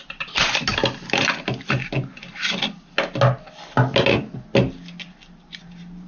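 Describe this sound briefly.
Screwdriver and pliers scraping, clicking and tapping on the metal base of a CB radio antenna as its contact points are cleaned.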